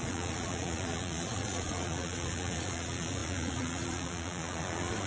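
Steady low machine hum under an even hiss, the running background noise of the aquarium's equipment.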